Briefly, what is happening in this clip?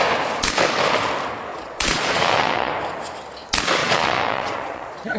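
Shotguns firing at clay targets.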